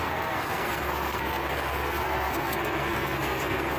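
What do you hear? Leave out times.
Steady low outdoor rumble and hum, like engine or traffic noise, holding an even level throughout with no clear handling sounds standing out.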